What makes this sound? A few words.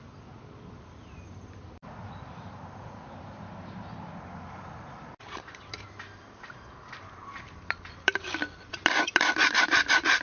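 can scraping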